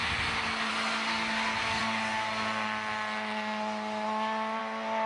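Hatchback race car's engine held at high, steady revs, its note climbing slowly as the car pulls through a corner. A rush of noise in the first two seconds as it passes close by.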